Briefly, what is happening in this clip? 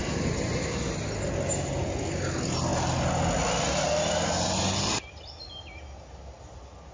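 A motor vehicle running close by is loud.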